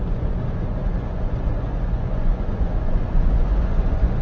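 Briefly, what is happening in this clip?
Steady low rumble of a car driving with wind on the microphone, with no rain falling yet.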